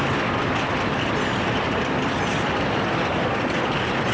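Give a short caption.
Steady, even rushing background noise with a few faint, short high chirps over it.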